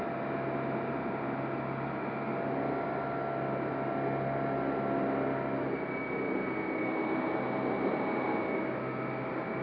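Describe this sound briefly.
Steady cockpit noise of an electric Sonex Xenos in powered flight: airflow rush over the canopy with the electric motor and propeller running, carrying a few steady whining tones.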